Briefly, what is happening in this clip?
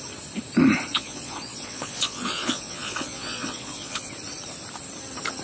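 Close-up eating sounds of a man chewing rice and smoked chicken eaten by hand: scattered wet smacks and clicks of lips and mouth.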